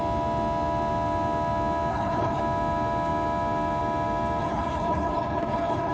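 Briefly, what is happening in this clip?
IAE V2500 turbofan engine of an Airbus A320 during the climb after takeoff, heard inside the cabin: a loud, steady drone of several held tones over a low rumble.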